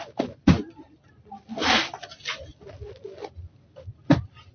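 Plastic wrapping crinkling and rustling as wrapped fabric bundles are handled, with several short sharp crackles and one longer rustle about two seconds in.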